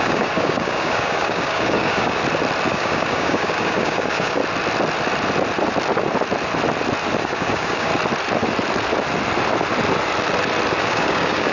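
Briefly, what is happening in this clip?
Suzuki Burgman 650 maxi-scooter under way: its parallel-twin engine running beneath wind rushing over the microphone.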